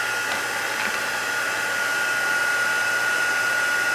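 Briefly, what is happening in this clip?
Handheld craft heat tool running steadily, blowing hot air to melt embossing powder, with a high whine over the rush of air.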